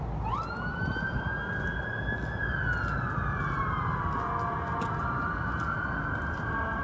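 Emergency vehicle siren wailing: one pitched tone that sweeps up quickly about half a second in, holds, then slides slowly down and climbs back up near the end.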